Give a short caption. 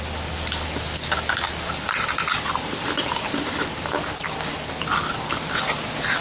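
Crisp Marie biscuits being bitten and chewed close to the microphone.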